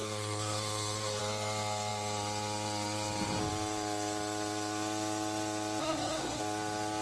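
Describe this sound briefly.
Small engine of a handheld paddy-cutting machine, fitted with a water-pump head, running steadily at high speed while it pumps a jet of water out of a pond.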